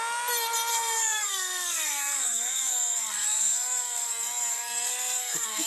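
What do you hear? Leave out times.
Dremel rotary tool with a cut-off wheel grinding into a broken disc padlock.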